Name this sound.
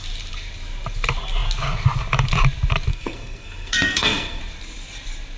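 spray can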